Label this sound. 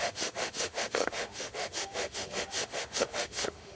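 hand saw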